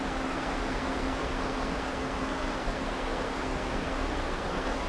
Sound effects > Other mechanisms, engines, machines
250712 01h02 Esperaza Church bell - MKE600
Subject : Esperaza chuch bell recorded from the bin area. A high quality snippet from a longer recording. Sennheiser MKE600 with stock windcover P48, no filter. Weather : Clear sky, little wind. Processing : Trimmed in Audacity.
11260, 2025, Aude, bell, chuch, church-bell, Esperaza, FR-AV2, Hypercardioid, Juillet, July, MKE-600, MKE600, ring, Sennheiser, Shotgun-mic, Shotgun-microphone, Single-mic-mono, Tascam